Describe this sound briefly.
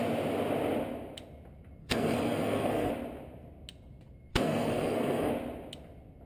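Glock 30 .45 ACP pistol firing 230-grain hardball.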